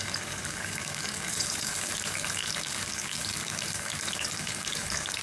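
Thin potato slices shallow-frying in a little hot oil in a pan: a steady sizzle with many small crackles, growing busier about one and a half seconds in.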